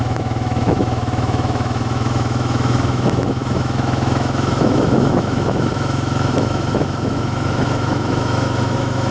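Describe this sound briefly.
An off-road vehicle's engine running steadily as it drives along a bumpy dirt forest track.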